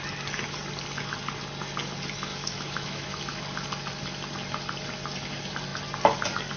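Fish curry simmering in a clay pot just after tamarind water has gone in, with small irregular pops and crackles over a steady low hum. One sharper knock comes about six seconds in.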